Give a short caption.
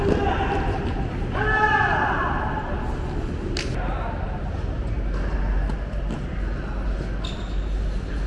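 Tennis balls struck by rackets during doubles rallies, sharp single hits with gaps between them, mixed with people's voices calling out on court.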